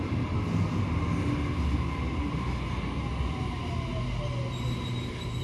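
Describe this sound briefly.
Sydney Trains Tangara double-deck electric train pulling into the platform and slowing.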